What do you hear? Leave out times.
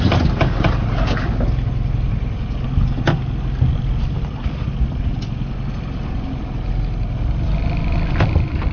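Small Honda four-stroke outboard motor running steadily, pushing an aluminium dinghy along at low speed.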